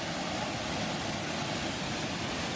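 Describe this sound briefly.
Waterfall pouring into a rock pool close by: a steady, loud rush of falling water.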